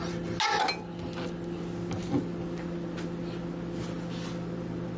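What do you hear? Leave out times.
A steady low hum from a kitchen appliance, with scattered kitchen knocks and clatter over it.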